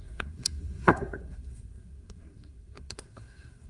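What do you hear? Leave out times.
Scattered clicks, taps and scrapes of a screwdriver and small metal carburetor parts being handled.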